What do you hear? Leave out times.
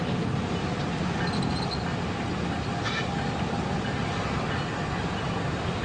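Steady low rumbling noise, with a couple of faint clicks.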